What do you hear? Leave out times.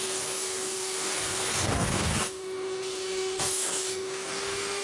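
Vacuum cleaner running steadily through a steam vacuum nozzle, a constant rushing hiss with one steady hum.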